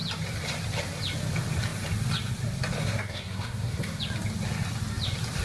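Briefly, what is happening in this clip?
Metal spatula stirring and scraping crab pieces around a steel wok over a portable gas stove, with the sizzle of frying and scattered clicks of the spatula against the pan.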